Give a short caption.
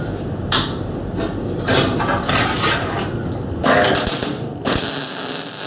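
MIG welder striking spot welds on a hand-saw blade.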